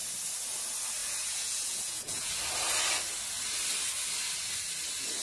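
T8024 fiber laser tube cutting machine cutting a metal tube, with a steady high hiss of assist gas from the cutting nozzle. The hiss grows louder for about half a second around the middle.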